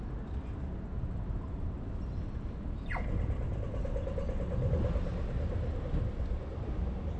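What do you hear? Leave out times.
Wind buffeting the microphone and road noise while riding a bicycle along a footpath beside a road.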